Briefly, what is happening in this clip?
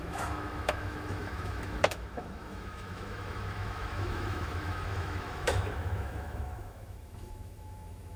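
Traction elevator car travelling in its shaft.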